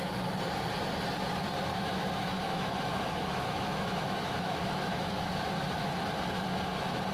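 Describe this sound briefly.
Glass electric kettle heating water, a steady hum.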